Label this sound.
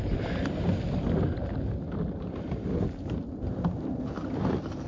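generator handling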